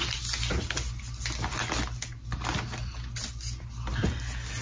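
Light scattered clicks and rustling of chocolate-bar wrappers and snack packaging being handled.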